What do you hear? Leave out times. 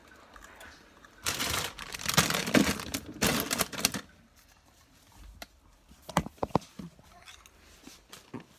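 Eating chips from a snack bag: irregular crunching and crinkling.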